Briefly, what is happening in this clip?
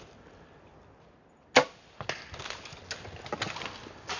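A bow shot.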